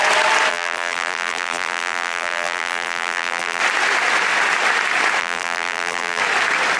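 Audience applauding, starting suddenly and loud, then slowly dying down.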